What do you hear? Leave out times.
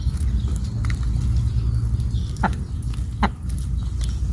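Chickens clucking while they peck corn kernels off a hand-held cob, with many sharp clicks of beaks on the cob.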